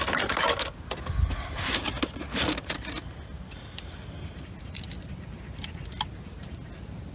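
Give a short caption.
A few sharp knocks of a knife on a wooden chopping board.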